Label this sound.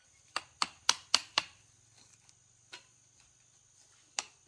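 tool strikes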